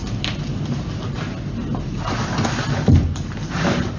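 Rolled canvases being slid out of a cardboard shipping tube: faint rustling and a few soft knocks of the tube and roll, the clearest knock about three seconds in.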